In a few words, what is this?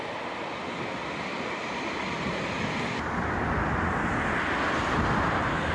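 ambient noise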